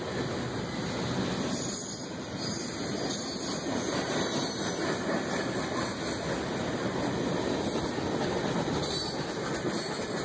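Freight train cars (tank cars and boxcars) rolling past, with a steady rumble and clatter of steel wheels on the rails, easing off a little near the end as the last cars go by.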